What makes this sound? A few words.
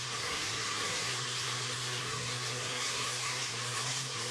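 tractor engine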